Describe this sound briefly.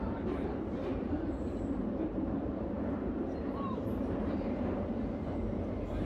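London Underground Northern line tube train (1995 Stock) running through a deep-level tunnel, heard from inside the carriage.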